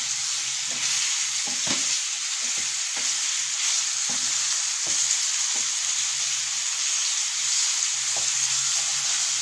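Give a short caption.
Spice-marinated boneless chicken pieces sizzling steadily in hot oil in a nonstick frying pan, being stirred and turned with a wooden spatula that scrapes and knocks against the pan now and then.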